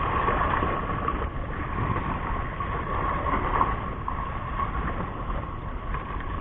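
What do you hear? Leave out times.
Sea water washing against a coral-rock shore, with wind noise on the microphone.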